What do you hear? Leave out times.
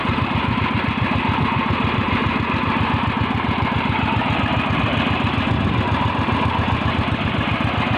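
Small fishing boat's engine running steadily under way, with an even, rapid chugging, while the net is being set.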